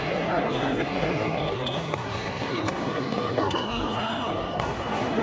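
Badminton rackets striking the shuttlecock, several sharp hits, over voices and chatter echoing around a large sports hall.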